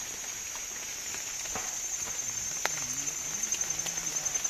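Steady high-pitched drone of rainforest insects, with scattered small knocks and scrapes of a man climbing a wet, slippery tree trunk barefoot. About halfway in, a faint low drawn-out call wavers in pitch for a second or two.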